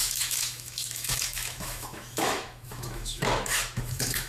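Hands handling cardboard trading-card boxes on a table: about five sharp knocks and thumps, the loudest two about two and a half and three and a half seconds in, over a steady low hum.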